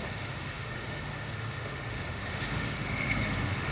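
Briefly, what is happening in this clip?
Heavy loaded dump trucks driving past one after another on a gravel haul road, diesel engines pulling under load with tyre and gravel noise.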